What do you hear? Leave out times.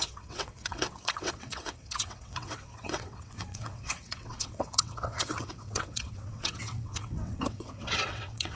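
Close-up eating sounds of people eating grilled fish, chicken and rice with their hands: steady chewing with many short lip smacks and crunches.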